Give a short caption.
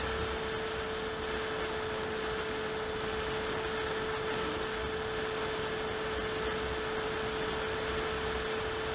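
AXN ClouDs Fly FPV plane's electric motor and propeller, picked up by the camera on the airframe: a steady whine over a rush of wind.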